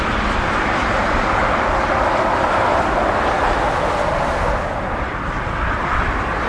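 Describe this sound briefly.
Jet airliner engines running, a loud steady rushing noise that swells and eases slowly, with a faint whine at times.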